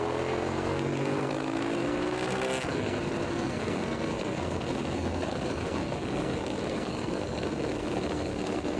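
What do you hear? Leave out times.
KTM 990 SMT's V-twin engine through a LeoVince aftermarket exhaust while riding. The engine note rises and falls with the throttle and gear changes.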